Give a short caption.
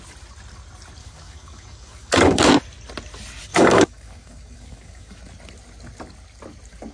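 Work on dried bamboo poles.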